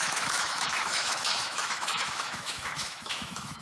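Audience applauding: many hands clapping at once, thinning out a little toward the end.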